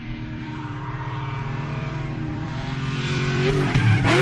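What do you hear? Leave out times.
Race-car engine sound, revving and growing louder.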